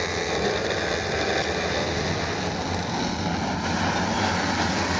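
A pack of racing karts' two-stroke engines running hard together as the field gets away from the green-flag start, a dense steady buzz of many engines at once.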